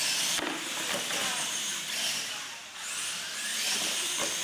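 Electric R/C monster trucks racing on concrete: motor whine and tyre noise rising and falling as they accelerate, with sharp knocks about half a second in and near the end as the trucks hit the ramps.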